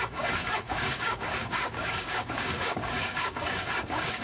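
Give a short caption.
Handsaw cutting a rough tree-branch table leg to length in quick, steady back-and-forth strokes.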